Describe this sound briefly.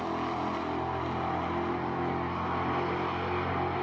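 A V8 drag car's engine.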